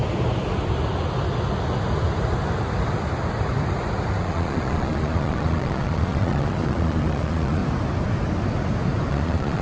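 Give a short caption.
Steady, even rush of water from a waterfall and stream running over rocks.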